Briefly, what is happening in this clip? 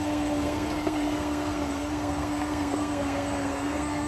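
Electric drive motors and gearbox of a radio-controlled Komatsu bulldozer model whining steadily as it crawls through mud, the whine dipping briefly in pitch and level several times.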